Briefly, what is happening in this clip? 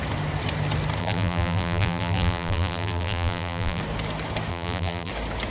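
Hail mixed with rain falling on a flat roof: a dense patter studded with sharp ticks of hailstones striking the surface.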